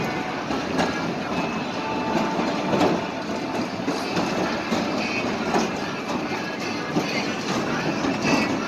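Amusement ride running: its dome-topped cars roll around the undulating platform with a steady rumble and many small clattering knocks.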